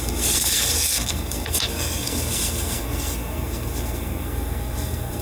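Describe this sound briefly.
Paper rustling as a small stack of folded handwritten notes is handled and leafed through.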